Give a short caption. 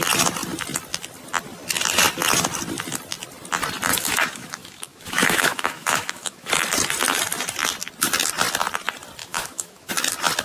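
Dried clay being squeezed and pulled apart by hand, its hard outer crust cracking and crumbling in repeated crackly, tearing bursts with short pauses between squeezes.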